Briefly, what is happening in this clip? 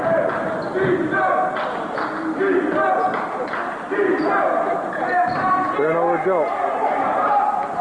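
Many voices talking at once in a gymnasium, with a basketball bouncing on the hardwood court during play.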